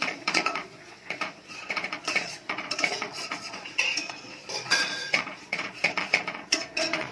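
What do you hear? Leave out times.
Metal spoon clinking and scraping against a metal cooking pot in repeated stirring strokes.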